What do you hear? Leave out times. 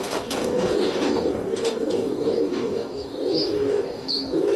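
Several homing pigeons cooing continuously, with light rustling and a few brief high chirps.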